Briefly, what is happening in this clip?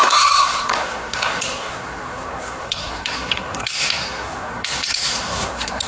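Workshop tool noise around an exhaust stud.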